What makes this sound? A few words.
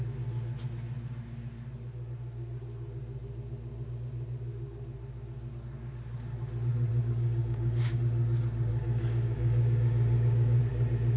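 car exhaust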